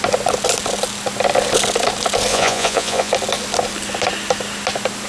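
Rapid, irregular small clicks and ticks, several a second, with a few sharper ones about a second in and past the four-second mark, over a faint steady hum.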